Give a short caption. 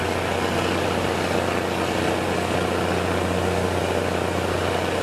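Diesel shunting locomotive's engine running steadily as the train moves along the line, heard from an open cab-side window.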